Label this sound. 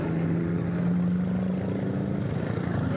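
auto-rickshaw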